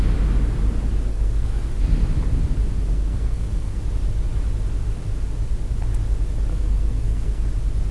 dortmund, reinoldi church, main church hall - dortmund, reinoldi kirche, church hall
inside the church hall in the early afternoon. silent movemnts of visitors inside - outside the traffic of the shopping mall
soundmap nrw - social ambiences and topographic field recordings
reinoldi kirche, ostenhellweg